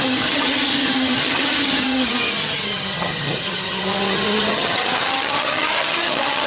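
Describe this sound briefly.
Pescarolo 01's Judd V10 race engine heard onboard. It holds high, steady revs.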